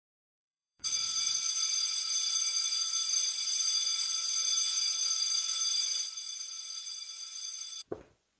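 Electric bell with a metal gong ringing continuously, starting about half a second in and stopping abruptly near the end. It is followed by two footsteps on a hard floor.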